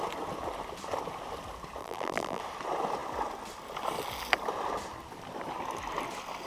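Water lapping and sloshing against the hull of a small inflatable pontoon boat drifting on the sea, in uneven surges, with a sharp tick about halfway through.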